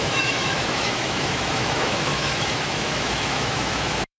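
Steady noise of fish processing machinery running, cut off briefly near the end.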